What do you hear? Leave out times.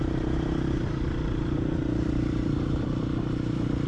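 GasGas enduro motorcycle engine running steadily while riding a dirt trail, recorded close to the bike.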